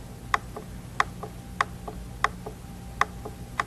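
Domestic sewing machine clicking faintly and evenly, about one and a half stronger clicks a second with softer ones in between, as satin stitches are sewn slowly into a mitered corner.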